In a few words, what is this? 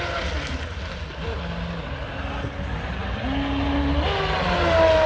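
RC boat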